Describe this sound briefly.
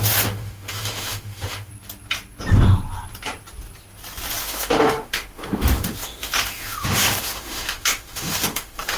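Crinkling and rustling of a plastic wrapper as packaged etimek rusks are unwrapped, with a few sharp knocks as the dry rusks are set down in a glass baking dish.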